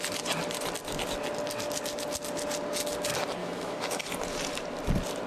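A knife cutting along the back of a bluefin tuna: a dense run of small scrapes and clicks as the blade works through the flesh and against the bone along the spine. A single low thump comes near the end.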